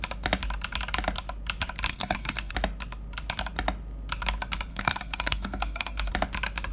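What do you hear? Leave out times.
Typing on a Keywalker IFD68 Pro 68-key mechanical keyboard fitted with Porcelain Blue switches.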